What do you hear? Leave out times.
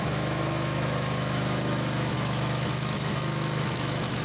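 WerkMaster TITAN XT propane concrete floor grinder running steadily as it polishes a concrete floor, its engine a steady hum under the whir of the grinding heads.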